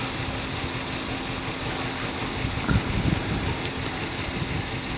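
Small model elbow engine ticking over at about 20 psi: a steady hiss with its mechanical running noise underneath, and a brief louder bump about three seconds in.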